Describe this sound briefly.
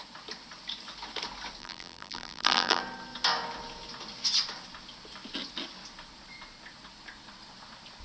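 Top-load washing machine in its final spin, with water spattering and dripping inside the spinning tub.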